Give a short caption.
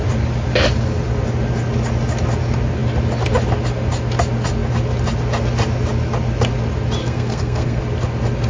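Cotton swab scrubbing over solder joints on a circuit board, cleaning off flux residue.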